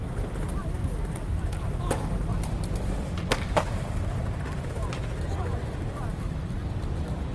Wanhua, Taipei - Skateboard
A group of young people are skateboarding, Zoom H4n+AKG -C1000s